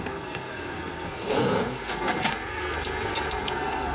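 Hand tools clinking as they are picked up: one sharp clink about halfway through, then a few lighter clicks, over a steady low hum.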